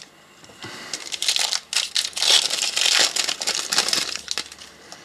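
The wrapper of a basketball trading-card pack being torn open and crinkled by hand, starting about a second in and dying away near the end.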